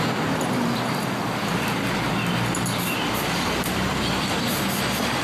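Two puppies digging in garden soil: paws scraping and scratching at dirt, with scattered small clicks and a couple of soft knocks.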